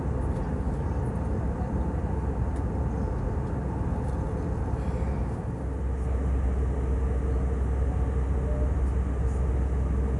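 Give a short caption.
Steady in-flight cabin drone of an Airbus A319.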